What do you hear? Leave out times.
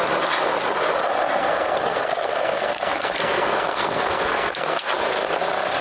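Skateboard wheels rolling over a concrete skatepark floor: a loud, steady rolling noise with a few sharp clicks scattered through it.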